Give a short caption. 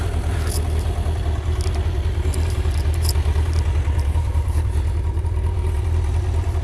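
A few clicks of the ignition key.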